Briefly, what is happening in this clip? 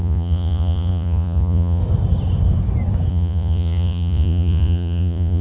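Pond-side ambience.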